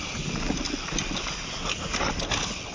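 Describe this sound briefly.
Mountain bike ridden fast down a dry dirt trail: tyres running on loose dirt, and the bike rattling over bumps with many short clicks and knocks. Wind rushes over the microphone throughout.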